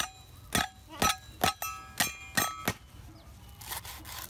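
Cleaver chopping lemongrass on a wooden chopping board: about seven sharp chops in the first three seconds, the blade ringing briefly after each, then softer scraping near the end.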